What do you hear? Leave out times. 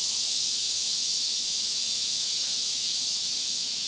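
A steady, high-pitched chorus of insects, even throughout, with a fast flickering pulse in its highest notes.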